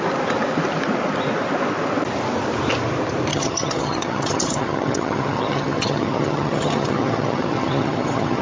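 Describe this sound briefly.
River pebbles clicking and knocking together as they are turned over by hand.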